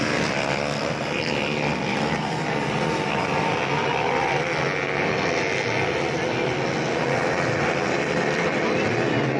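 A pack of motocross dirt bikes racing, their engines blending into a continuous buzz that wavers in pitch as riders rev.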